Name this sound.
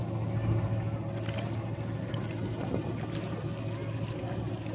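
boat engine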